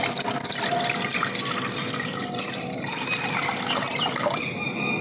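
A stream of water poured from a steel pot splashing into an empty iron kadhai and filling it, with a steady, fluttering splash that stops near the end.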